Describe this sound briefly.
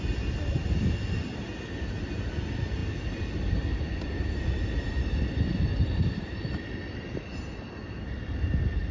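Norfolk Southern freight train rolling across a stone-arch railroad bridge: a steady low rumble from the cars.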